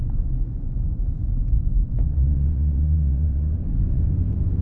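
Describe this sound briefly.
Car driving on city streets: a steady low rumble of road and engine noise.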